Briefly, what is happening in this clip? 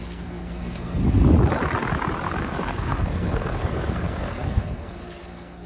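2005 Carrier TECH2000 Performance Series heat pump outdoor unit running in heat mode.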